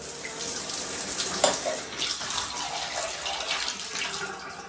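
Water running from a small toy shower head and splashing onto a plastic toy elephant in a toy tub, a steady splashing hiss with a few sharper splashes about one and a half seconds in.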